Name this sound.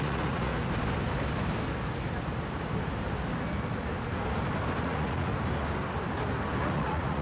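road traffic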